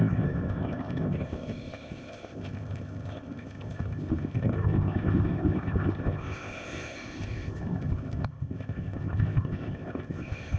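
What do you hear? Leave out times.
Underwater scuba breathing heard through a camera housing: a steady low rumble.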